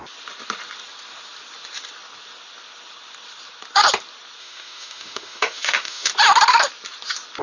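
Wire strippers biting into and pulling off the insulation of a stranded power-cord wire: a single sharp snap about three and a half seconds in, then a cluster of clicks and scrapes a couple of seconds later.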